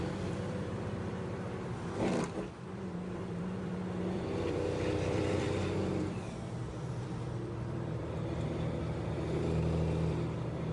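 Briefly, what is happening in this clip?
Heavy truck's diesel engine heard from inside the cab.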